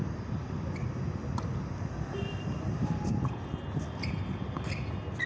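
Tennis rally on a hard court: a few sharp knocks of racket on ball and ball bouncing, the loudest near the end, over a steady low background rumble.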